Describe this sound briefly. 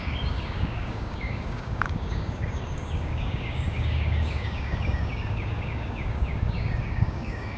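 Several songbirds singing, with repeated chirps and trills overlapping, over a steady low rumble.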